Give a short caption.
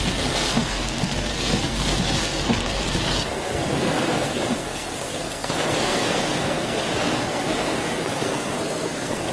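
Heavy thunderstorm rain. It is first heard from a moving car, with a low road rumble under the rain.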